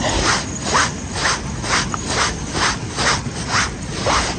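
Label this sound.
fishing reel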